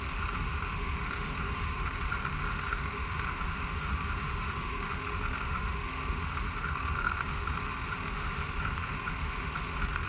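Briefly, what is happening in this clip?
A small 3D-printed water pump's DC motor humming steadily with a few fixed tones, while its water pours and splashes into the fountain bowl.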